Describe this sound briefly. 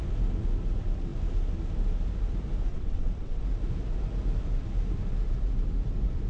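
Steady low rumble of a car's engine and tyres heard from inside the cabin while driving on a rain-soaked road.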